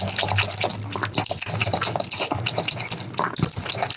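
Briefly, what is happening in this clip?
Close-miked eating of sauced instant noodles with chopsticks: wet slurps of noodle strands and moist chewing and lip smacks, in quick irregular succession.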